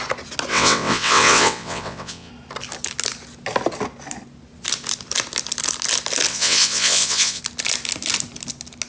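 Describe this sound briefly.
A cardboard trading-card box torn open by hand and the clear plastic wrapping around the cards crinkled and pulled apart, giving an irregular run of crackling rustles and tearing.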